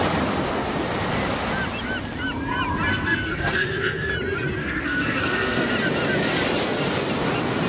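Sea surf washing steadily, with a flock of birds calling over it: a dense run of short calls from about two seconds in, thinning out after five seconds.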